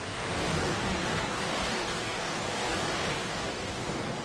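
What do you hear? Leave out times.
Hurricane-force Bora wind blasting across the microphone.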